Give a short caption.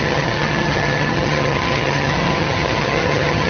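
Peterson swingblade sawmill cutting hardwood: the Briggs & Stratton Vanguard 35 hp engine runs steadily under load while the circular blade rips through the log, with a steady whine over the engine note.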